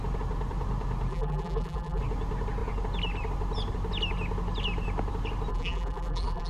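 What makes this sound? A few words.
birds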